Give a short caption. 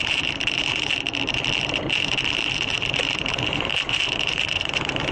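Car driving, with road and engine noise in the cabin picked up by a dash cam, a steady high whine and scattered small knocks.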